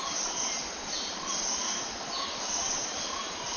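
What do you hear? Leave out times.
A steady, high-pitched insect drone.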